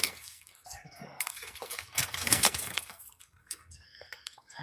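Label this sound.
shopping cart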